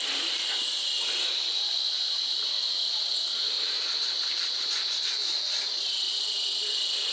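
A steady, high-pitched chorus of insects chirring, holding one even pitch throughout.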